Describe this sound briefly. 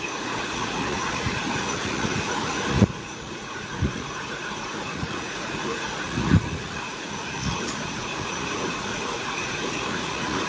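Steady mechanical hum of a workshop, with a few dull low bumps.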